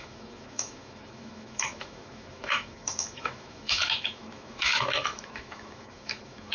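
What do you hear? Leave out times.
Computer keyboard being typed on.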